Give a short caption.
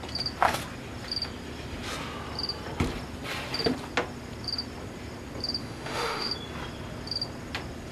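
A cricket chirping.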